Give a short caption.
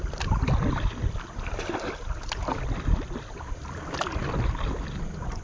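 A small boat being paddled on a shallow creek: paddle strokes and water splashing and dripping, with scattered small knocks and uneven low wind rumble on the microphone.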